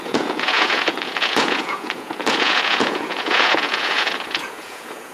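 Aerial fireworks bursting: several sharp bangs with a dense crackle between them, dying down near the end.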